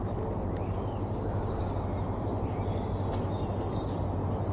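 Steady low outdoor rumble, with a few faint, distant bird chirps over it about a second in and again past the middle.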